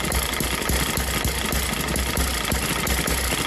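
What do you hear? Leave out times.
ET6 model hit-and-miss engine running on its first start: a fast, even mechanical clatter with regular sharp beats from its firing and valve gear.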